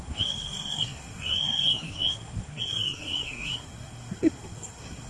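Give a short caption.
A person whistling to call puppies.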